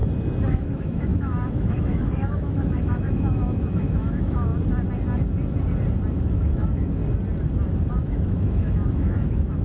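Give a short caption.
Airbus A319 jet engines at takeoff thrust, heard inside the cabin over the wing, with the steady loud rumble of the takeoff roll.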